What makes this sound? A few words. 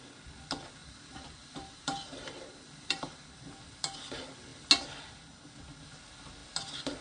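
stirring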